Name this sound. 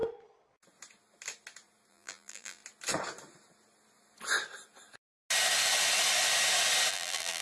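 hair dryer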